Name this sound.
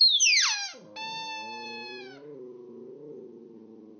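dog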